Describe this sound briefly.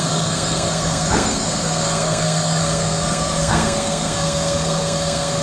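Excitech five-axis CNC machining center running, its spindle head moving over the workpiece.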